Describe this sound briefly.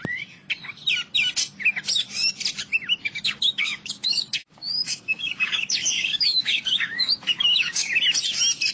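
Oriental magpie-robin (kacer) singing: a fast, varied run of chirps and whistles.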